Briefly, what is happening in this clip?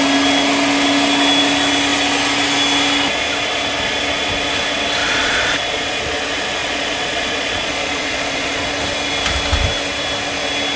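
Duct cleaning vacuum unit switched on.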